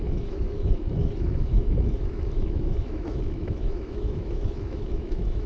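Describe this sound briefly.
Wind buffeting the microphone of a camera on a moving bike, a steady low rumble mixed with road noise from the ride.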